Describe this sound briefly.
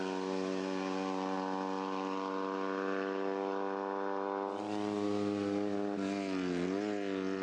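Fiat 126's air-cooled two-cylinder engine driven hard in a race run, its note climbing under acceleration and dropping at each lift-off and gear change over and over. The sound jumps abruptly a few times.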